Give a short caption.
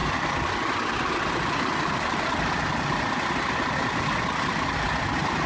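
Seagrave fire truck's diesel engine idling up close, a steady low rumble with a steady high whine over it.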